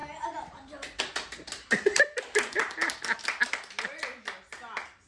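Hand clapping from a small group in quick, uneven claps, mixed with voices and laughter; it dies away about four and a half seconds in.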